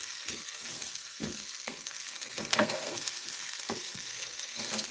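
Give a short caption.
Pelmeni sizzling steadily in a frying pan while a wooden spatula stirs them, with irregular scrapes and knocks against the pan.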